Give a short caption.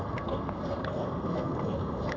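Wind buffeting the microphone of a camera on a moving bicycle, a steady rushing noise, with scattered clicks and rattles from the bike riding over the path.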